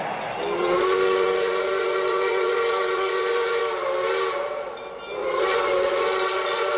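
Union Pacific 4-8-4 #838's three-chime steam whistle blowing two long blasts over a steady steam hiss. The first blast starts about half a second in, and the second follows after a short break around the middle.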